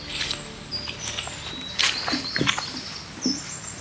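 Small woodland birds chirping and calling in short high notes, with a few sharp footsteps and knocks, one near the end as hikers step onto a wooden plank boardwalk.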